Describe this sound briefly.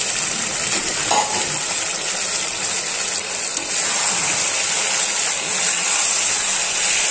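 Fried cauliflower and potatoes frying in onion-ginger-garlic spice paste in a pan: a steady sizzle at the kashano stage, where the masala is fried down with the vegetables.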